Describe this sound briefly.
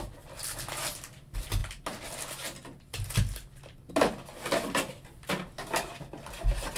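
Foil wrappers of Panini Prizm football card packs being torn open and crinkled, with packs and cards handled and set down in a run of irregular rustles and taps.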